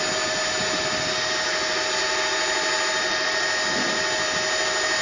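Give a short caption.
News helicopter's turbine engine and rotor noise: a steady drone with several high, unchanging whining tones.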